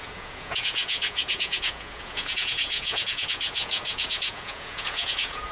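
A hand tool scrubbed rapidly back and forth against a car's differential housing, about eight strokes a second, in two runs with a short break between them. A knock near the end.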